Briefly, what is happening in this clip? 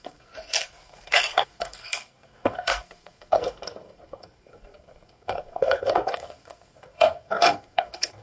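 Clear plastic parts of a model boxer-engine kit being handled and fitted together: scattered clicks, taps and light clatter of hard plastic pieces.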